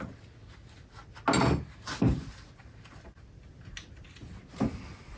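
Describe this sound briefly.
Metal hand tools clinking and knocking against the AC compressor's mounting hardware as the nut comes off its upper stud.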